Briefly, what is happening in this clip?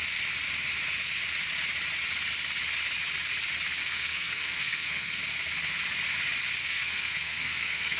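UH-60 Black Hawk helicopter's turboshaft engines running on the ground, a steady high-pitched hiss.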